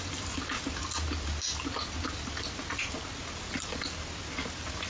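Close-up sounds of a person biting and chewing a slice of soft, thick-cut chocolate whole-wheat toast, a string of small, irregular moist clicks.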